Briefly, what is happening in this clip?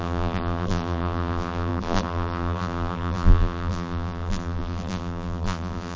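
Steady low rumble with scattered small crunches and clicks, from movement along a gravel track.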